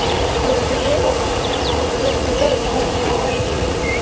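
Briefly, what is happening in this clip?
Outdoor bush ambience with a steady hum and scattered short bird chirps.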